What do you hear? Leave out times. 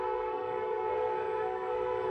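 CSX diesel freight locomotive sounding its horn in a long-long-short-long pattern over a low engine and wheel rumble, the usual grade-crossing signal.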